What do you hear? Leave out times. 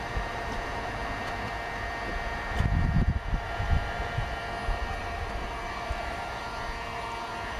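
1500-watt heat gun running on high.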